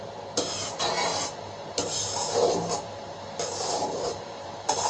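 Spatula scraping and stirring around a metal pan as a spice paste fries in bubbling mustard oil, in about four rasping strokes roughly a second apart, over the faint sizzle of the oil.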